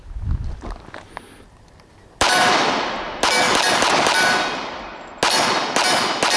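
Commander-size 1911 pistol firing .45 ACP rounds. Faint metallic handling clicks come first, then five shots starting about two seconds in: two a second apart, then three in quicker succession, each trailing off in echo.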